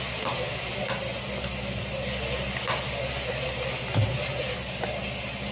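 Thin plastic soap mold clicking three times as it is flexed and pressed to release a block of hardened homemade soap, then a soft thump about four seconds in as the bar comes loose, over a steady hiss.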